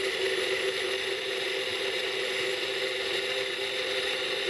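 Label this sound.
food chopper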